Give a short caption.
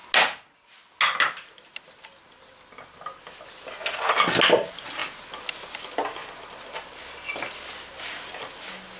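Hammer blows on a hoop driver, knocking the hoops tight onto a small handmade cherry-wood barrel.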